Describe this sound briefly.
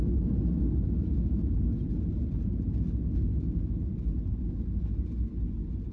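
Cabin noise of a Boeing 737-700 rolling on the ground just after landing: a steady low rumble of engines and airframe.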